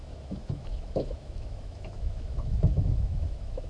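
Wind rumbling on the microphone in an open boat, with a few faint knocks and small splashes from a hooked white bass thrashing at the surface beside the boat.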